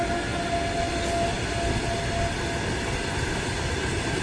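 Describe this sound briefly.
Long freight train of open wagons rolling past.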